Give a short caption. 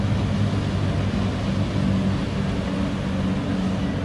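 Motorboat engines running out on the water, a low hum that grows louder and slowly shifts in pitch as the boats pass, over a wash of wind and water.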